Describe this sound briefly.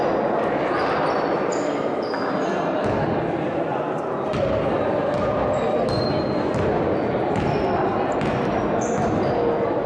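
Basketball game in a sports hall: a ball bouncing on the hardwood court and sneakers squeaking in short bursts, over a steady chatter of players' and spectators' voices.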